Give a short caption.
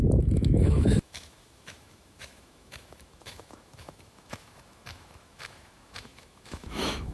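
Water sloshing and splashing at an ice-fishing hole, with irregular knocks and scrapes of handling.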